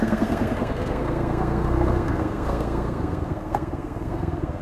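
Motor scooter's engine running steadily as it rides along the road, easing a little in level near the end.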